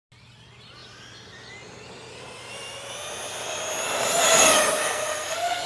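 Traxxas E-Revo electric RC monster truck driving fast, its motor and drivetrain giving a high whine that cuts in just after the start. The whine rises in pitch and loudness as the truck speeds up, peaks about four and a half seconds in, then drops in pitch and fades as it drives off.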